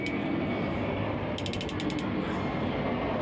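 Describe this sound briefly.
Ratchet clicking in five short runs as the fuel filter bowl of a Pratt & Whitney PW1100G engine is turned tight.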